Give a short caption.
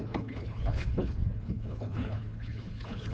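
Water slapping and splashing against the hull of a small fishing boat at sea, over a steady low hum.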